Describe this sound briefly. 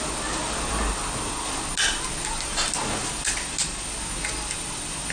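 Irregular small metallic clicks and ticks of a lock pick and tension tool working the pins of a cruciform lock during single-pin picking.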